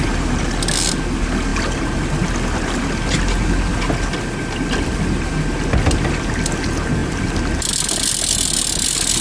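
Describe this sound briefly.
Sport-fishing boat's motor running steadily at low speed, mixed with wind on the microphone and lapping water.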